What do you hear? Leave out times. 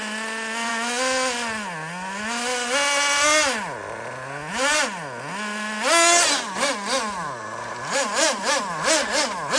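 Traxxas Nitro Slash's small nitro engine idling.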